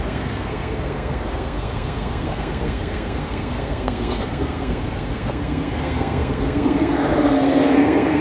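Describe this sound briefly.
City street traffic.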